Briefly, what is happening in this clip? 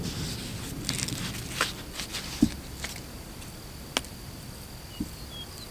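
Hands working loose potting soil and handling a black plastic nursery pot while planting rosemary.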